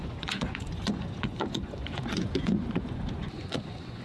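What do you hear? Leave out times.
Hot tea poured from a glass jar into insulated tumblers, its pitch rising as they fill.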